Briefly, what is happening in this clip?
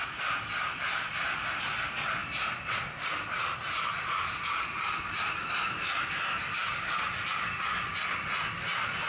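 N-scale model train running on the layout.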